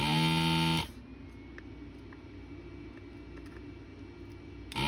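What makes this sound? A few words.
desoldering pump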